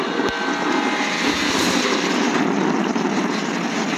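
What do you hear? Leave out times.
Rushing floodwater from a flash flood, a loud steady noise of fast-flowing muddy water.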